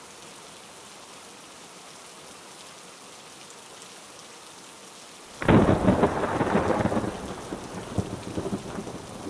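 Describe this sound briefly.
Two rolls of thunder over steady rain.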